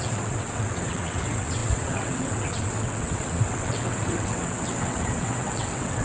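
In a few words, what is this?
rooster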